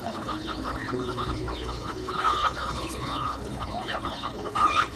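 A flock of hens clucking, with many short calls overlapping.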